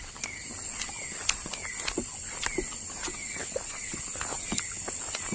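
Steady high-pitched chorus of night insects, with light sharp ticks recurring about twice a second.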